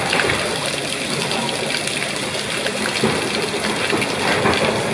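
Thin garden waterfall spilling from a rock face and splashing steadily into a pond.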